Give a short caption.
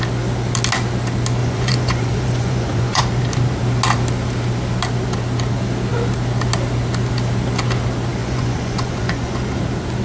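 Lock pick and tension wrench single-pin picking an EVVA ALS euro profile cylinder.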